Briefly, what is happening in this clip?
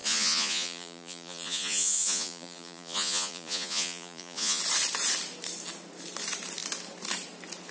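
A cardboard parcel being unpacked by hand: irregular bursts of tearing and crackling as packing tape and cardboard are ripped open and plastic wrapping is rustled and cut with scissors. A steady low hum runs underneath.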